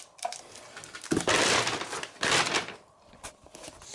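Handling noise: a loud rush of rustling and knocks lasting about a second and a half, with scattered clicks before and after.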